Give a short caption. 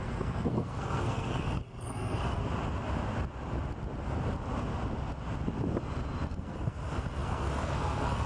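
Steady low engine rumble and road noise of an open-top double-decker tour bus, heard from its upper deck, mixed with passing city traffic.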